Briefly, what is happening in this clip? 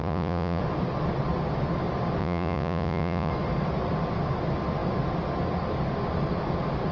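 Steady hum and rush inside an Odakyu commuter train car standing at the platform, even in level throughout.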